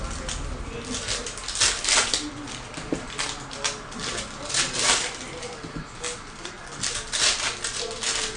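Trading cards being handled: slid off a pack, flicked through in the hands and laid on a stack, a run of short papery swishes and flicks that come irregularly about once or twice a second.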